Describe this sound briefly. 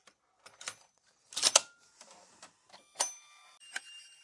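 Ribbon cassette being fitted into a thermal transfer overprinter: plastic clicks and knocks.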